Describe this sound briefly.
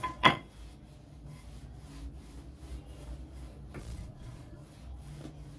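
Hands rubbing oil over a sheet of rolled chapati dough on the counter, a soft steady rubbing.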